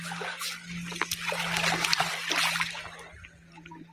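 Shallow seawater splashing and sloshing at the shore, a quick run of small splashes that eases off near the end, over a steady low hum.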